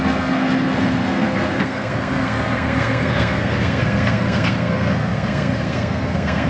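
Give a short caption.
Passenger coaches of a diesel-hauled express train rolling past close by, wheels clacking over the rail joints.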